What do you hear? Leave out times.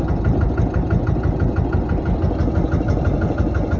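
Fishing boat's engine running at idle: a steady low rumble with a rapid, even ticking.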